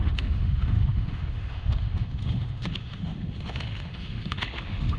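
Gusty wind buffeting the microphone, with scattered small splashes of choppy water.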